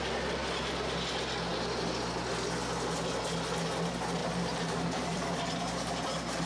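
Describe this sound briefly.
TYM compact tractor's diesel engine running steadily under load while dragging a land plane over gravel.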